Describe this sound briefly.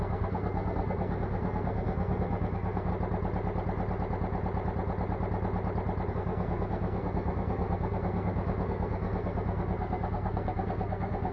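A fishing boat's engine running steadily with a fast, even beat.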